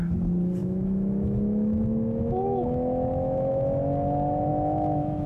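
Toyota GR Supra's engine and exhaust in sport mode, accelerating with the note rising slowly and steadily in pitch. It has a deep, resonant tone rather than popping crackles.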